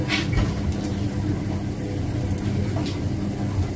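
Steady low mechanical hum of a running household appliance motor, with a couple of faint clicks.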